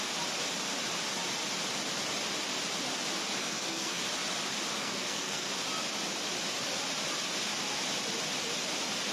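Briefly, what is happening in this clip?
Jewel Changi Airport's Rain Vortex, an indoor waterfall pouring from an opening in the glass dome into a pool below, making a steady, even rush of falling water.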